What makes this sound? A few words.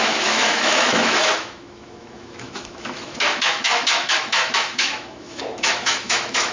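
spray bottle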